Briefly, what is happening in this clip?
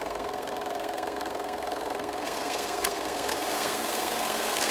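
Film projector running.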